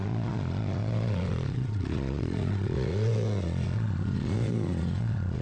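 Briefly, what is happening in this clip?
A pit bike's engine revving up and falling back again and again as it is ridden up a climb. A steady engine note runs underneath.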